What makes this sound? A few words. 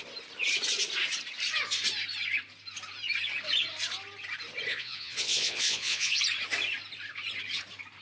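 lovebird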